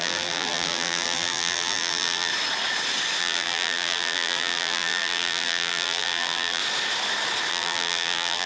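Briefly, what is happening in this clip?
F-35A Lightning II's Pratt & Whitney F135 turbofan running at ground idle.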